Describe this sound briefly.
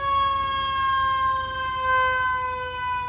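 Fire truck siren wailing.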